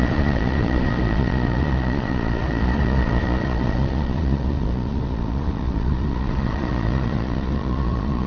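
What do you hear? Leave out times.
The 'sound of Neptune': spacecraft radio data from the planet turned into audio.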